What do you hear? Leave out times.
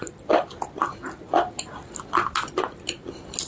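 Close-miked crunching and chewing of baked clay pieces in a person's mouth: many irregular sharp crunches and crackles.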